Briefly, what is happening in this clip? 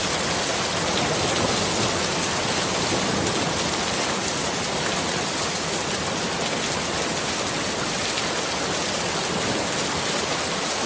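Steady rain-like hiss: an even, unbroken noise with a few faint scattered ticks, like rain falling on a surface.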